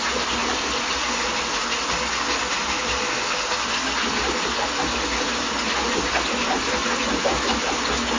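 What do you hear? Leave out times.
Tap water running steadily from a faucet into a ceramic bidet basin, with a dog lapping at the stream.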